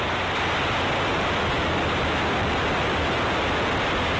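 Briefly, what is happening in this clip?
Wind rush and engine noise of a Vmar RV-4 RC model plane in flight, picked up by a small camera on its wing: a loud, steady hiss-like rush with a faint low hum underneath.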